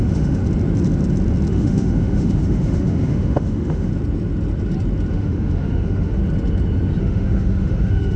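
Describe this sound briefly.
Jet airliner cabin noise during the landing rollout on the runway: a steady loud rumble of the engines and the wheels on the runway.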